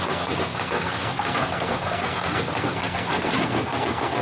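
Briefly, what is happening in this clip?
Grated onion sizzling as it fries in hot oil in an aluminium frying pan, with a metal spatula scraping and stirring it in quick, repeated strokes.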